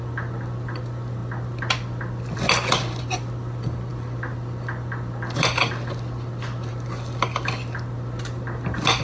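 Kitchen knife cutting a tomato on a ceramic plate: the blade strikes the plate in several sharp, irregular clinks over a steady low hum.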